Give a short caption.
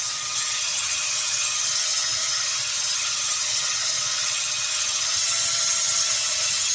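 Cordless drill spinning a cylinder hone inside a Harley Sportster cylinder, cross-hatching the lubricated bore so new piston rings can seat.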